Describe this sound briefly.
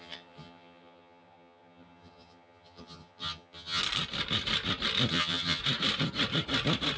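A wood lathe spinning a chestnut vase runs with a steady whine while a tool cuts at its tailstock end.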